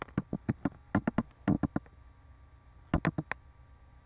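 A quick series of sharp taps or knocks: about a dozen in rapid runs over the first two seconds, then four more just after three seconds in.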